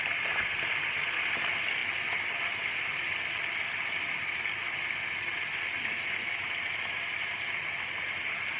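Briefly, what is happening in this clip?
Flour-and-egg-coated crab deep-frying in a pot of hot oil.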